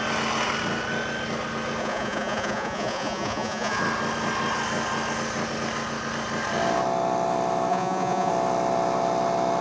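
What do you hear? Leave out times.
Stihl chainsaw running steadily at high revs, its pitch holding level.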